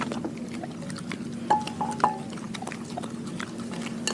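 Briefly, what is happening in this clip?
A German shepherd mix chewing and crunching whole raw fish (mackerel pike and sardine), with many irregular crunches of bone.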